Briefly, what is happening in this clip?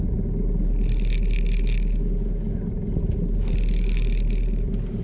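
A fishing boat's engine runs with a steady low drone.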